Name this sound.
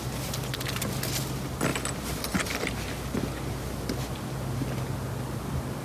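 footsteps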